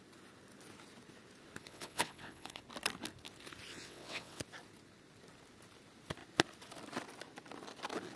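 Moss and dry forest litter rustling and crackling as a mushroom is pulled up from the moss by hand. There are faint, irregular crackles and clicks from about one and a half seconds in, with one sharper click about two-thirds of the way through.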